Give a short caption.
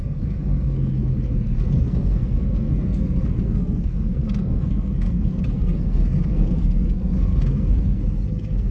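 Dodge Grand Caravan driving on a gravel road, heard from inside the cabin: a steady low rumble of engine and tyres on gravel, with a few short knocks scattered through.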